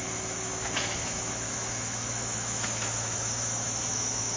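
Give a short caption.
Cicadas droning steadily in high-pitched chorus, over a steady low hum and a few faint ticks.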